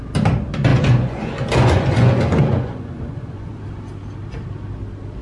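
Baking tray scraping and clattering as it slides along the rails into an oven, then the Siemens oven door shutting with two quick knocks near the end.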